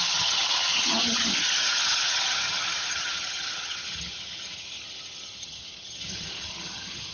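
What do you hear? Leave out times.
Ground apple paste hitting hot ghee in a heavy stainless steel pan.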